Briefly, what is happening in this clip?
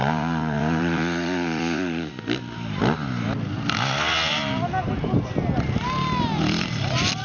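Enduro motorcycles revving hard one after another on a dirt course. The engine pitch climbs and drops quickly with throttle and gear changes, and the sound breaks off and changes abruptly several times as one bike gives way to the next.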